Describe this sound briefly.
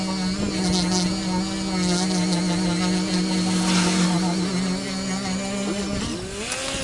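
Dual-action car polisher's electric motor running on a bonnet, sped up by fast-forwarding into a steady buzz.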